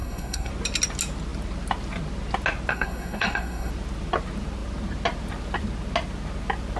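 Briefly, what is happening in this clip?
Chopsticks tapping and clicking against a stainless-steel tray and a glass bowl while food is scraped off the tray: scattered, irregular light clicks over a low steady hum.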